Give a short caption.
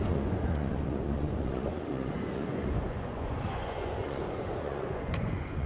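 Surf breaking and washing over a rocky shoreline, with wind rumbling on the microphone.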